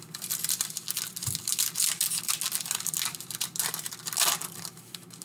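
Foil wrapper of a Panini Donruss Elite trading card pack crinkling and tearing as it is handled and opened by hand. It gives faint, irregular crackles, with a few louder rustles.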